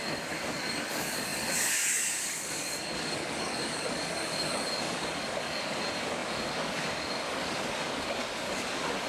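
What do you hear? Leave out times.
A train running.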